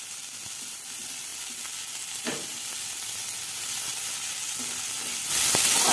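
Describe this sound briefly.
Sliced baby corn frying in hot vegetable oil in a kadai.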